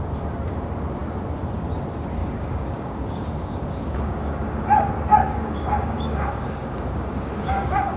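A run of short, high animal calls, about seven over four seconds, starting about halfway in, over a steady low hum.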